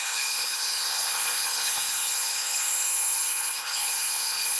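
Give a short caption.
Bandsaw slicing a hardwood cake lifter blank thinner along a tapered line, with a steady high hiss from the blade in the wood.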